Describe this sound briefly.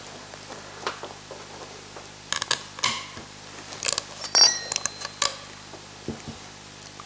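Scattered metallic clinks and taps as small stainless steel screws, nuts and a hand wrench are handled against the metal hubs of snowmobile bogie wheels during assembly, with a few sharper knocks.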